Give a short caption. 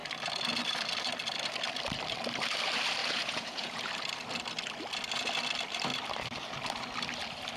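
A large group of mukashi ogon koi splashing and churning the water surface as they feed.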